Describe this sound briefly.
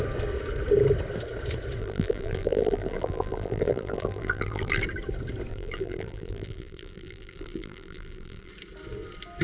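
Water churning and moving around the microphone.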